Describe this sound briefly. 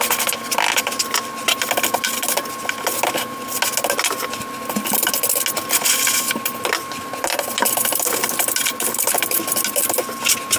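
Wooden hand float, and at times a steel trowel, rubbing and scraping over the damp sand-and-cement mortar of a shower preslope in quick, repeated gritty strokes while the surface is smoothed, with a few louder knocks now and then.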